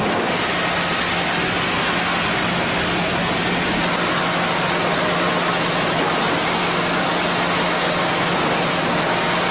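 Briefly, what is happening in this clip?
Steady machinery noise of a sawmill's board-handling line, with chain and roller conveyors running under a constant low electric-motor hum; no separate impacts or saw cuts stand out.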